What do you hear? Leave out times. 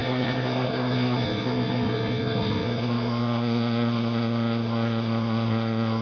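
BMW K1200R Sport's inline four-cylinder engine through its stock exhaust, running at a steady note while ridden.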